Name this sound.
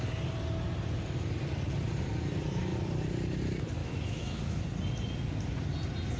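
road traffic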